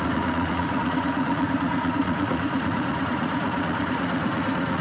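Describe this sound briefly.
A machine motor running steadily with an even hum and a fast rattle.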